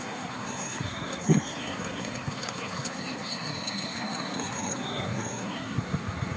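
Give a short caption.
Canada goose pecking and plucking at grass close by.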